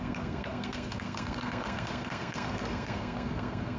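Scattered applause from a few spectators: irregular single claps that begin suddenly and die away about three seconds in.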